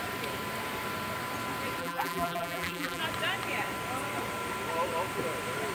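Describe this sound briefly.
Steady rushing background noise under faint, indistinct voices of people talking, with a thin steady high tone throughout.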